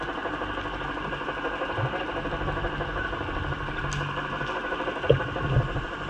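Steady hum of a boat engine idling, heard underwater through a GoPro housing on a fishing jig. A sharp knock and a dull thump come close together near the end.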